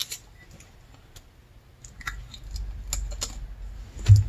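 Scattered light clicks and ticks of a small hand tool picking masking tape off powder-coated engine parts, with a louder knock about three and a half seconds in.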